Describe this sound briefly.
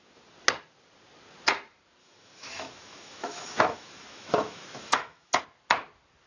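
Hammer striking pallet boards to knock out nails: sharp wooden knocks.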